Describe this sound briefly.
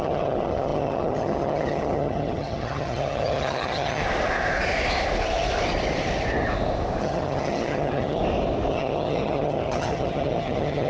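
Go-kart running at racing speed.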